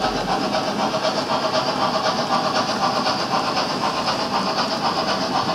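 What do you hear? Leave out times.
HO-scale model tank wagons rolling past on metal track: a steady rattling rumble of many small metal wheels, with dense, rapid clicking.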